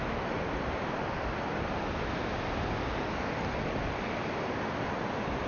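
Steady wash of surf on the beach mixed with wind rumbling on the microphone, an even noise with no breaks.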